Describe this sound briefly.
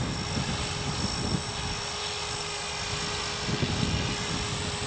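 A 450-size radio-controlled helicopter flying overhead: a steady high-pitched whine from its motor and rotors that dips briefly in pitch a few times as it manoeuvres.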